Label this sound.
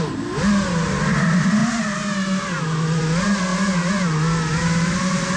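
drone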